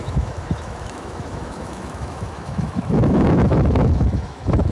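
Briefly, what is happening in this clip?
Wind buffeting the microphone of a camera on a moving motorbike, very loud and heaviest in the low end, with a strong gust shortly before a sudden cut to a much quieter background.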